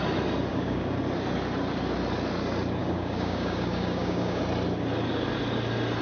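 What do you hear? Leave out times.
Motor vehicle engine running steadily while travelling along a road, with road and wind noise.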